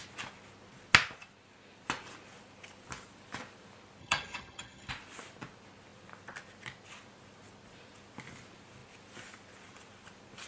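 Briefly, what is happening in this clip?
Plastic dough scraper chopping a block of butter into small pieces on a wooden table: irregular sharp taps of the scraper edge striking the wood.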